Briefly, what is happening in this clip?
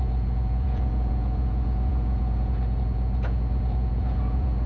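Tow truck's engine idling, a steady deep drone, with a few faint clicks.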